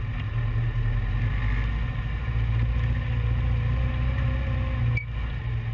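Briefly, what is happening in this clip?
The 1835 cc air-cooled VW flat-four engine of a sand rail running under way over sand dunes. Its pitch rises and falls as it revs up and eases off.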